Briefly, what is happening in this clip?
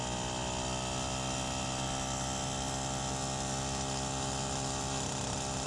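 1969 Solex 3800 moped's 49.9 cc two-stroke engine running under way.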